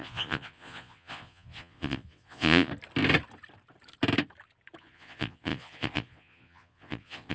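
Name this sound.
boat hull water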